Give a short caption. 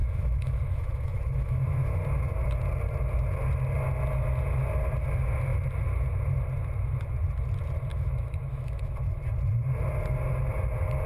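A chase vehicle driving at speed: a steady, dense low rumble of tyres, engine and wind.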